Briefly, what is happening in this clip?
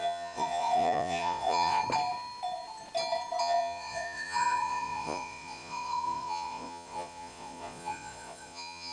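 Bells worn by a herd of goats clinking and ringing as the goats shuffle about, several different notes overlapping.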